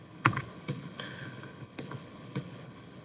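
A handful of short, sharp computer mouse clicks, about five spread over a couple of seconds, faint against a quiet room while a document on screen is scrolled.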